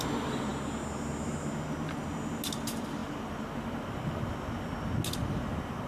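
Low, steady rumble of a distant idling diesel locomotive, with a few sharp metallic clinks spread through.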